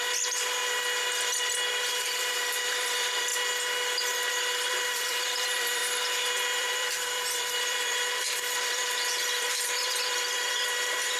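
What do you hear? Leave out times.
Rotary milking parlour machinery running: a steady mechanical whine of several constant tones over a hiss, unchanging throughout.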